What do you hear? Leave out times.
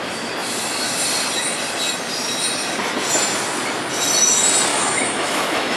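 Double-stack container well cars rolling past with a steady rumble of wheels on rail. High-pitched wheel squeals come in short bursts several times.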